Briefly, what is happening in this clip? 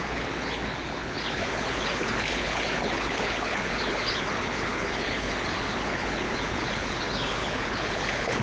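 A hooked cachara catfish thrashing at the surface and splashing the water.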